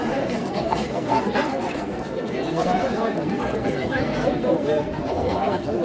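Crowd chatter: many people talking at once, a steady babble of overlapping voices.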